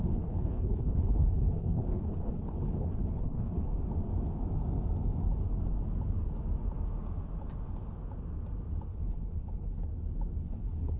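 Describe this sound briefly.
A car driving along a road.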